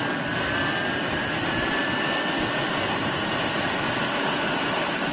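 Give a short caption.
Carrier/Bryant ECM draft inducer blower running on a bench test, its 12-volt DC control signal applied: a steady rush of air with a motor whine.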